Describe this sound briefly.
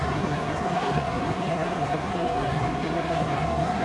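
A World War II DUKW amphibious truck under way on the water, its original gasoline engine running steadily with a low drone.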